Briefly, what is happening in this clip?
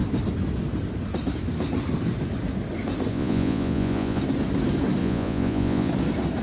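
Freight cars rolling past close by.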